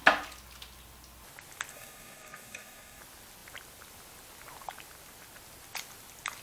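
A black plastic ladle scooping thick jambalaya in a ceramic slow-cooker crock: one sharp knock of the ladle against the crock about a quarter second in, then faint wet squelches and light taps as it stirs and lifts the stew.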